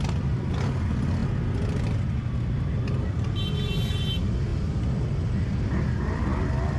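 A procession of motorcycles, mostly big cruisers, riding slowly past with their engines running in a loud, steady, deep rumble. A brief high-pitched tone sounds about halfway through.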